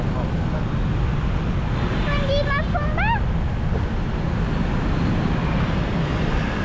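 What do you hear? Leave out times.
Steady road noise from riding through dense motorbike traffic on a city street: small engines running and wind buffeting the microphone.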